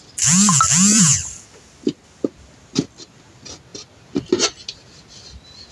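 A hand slide tool rubbing over the thin aluminium of a phonograph horn to smooth out a small dent. There is one loud scraping stroke of about a second, then a few light scattered clicks and taps of the tool against the metal.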